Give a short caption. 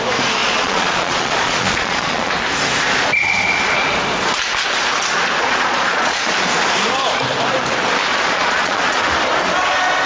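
Ice hockey game in an arena: a steady din of shouting voices over skates scraping the ice, with scattered knocks of sticks and puck.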